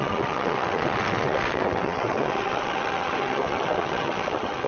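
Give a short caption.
Wind noise on the microphone with engine and tyre noise from a vehicle moving along a road at speed, steady throughout, with a faint steady whine.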